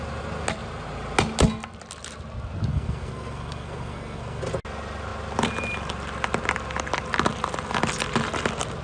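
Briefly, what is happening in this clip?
A car engine idling while its tyre rolls slowly over objects on concrete and crushes them one after another. A block of dry instant noodles crunches first, a plastic toy car gives sharp cracks, and leafy greens are crunched flat.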